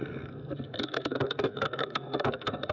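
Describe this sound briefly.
Mountain bike rolling down a dirt trail, with a steady rumble of tyres and wind on the camera.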